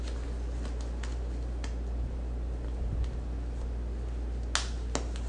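Plastic snaps on a cloth diaper cover being pressed shut: a few faint clicks, then two sharp clicks about half a second apart near the end, over a steady low hum.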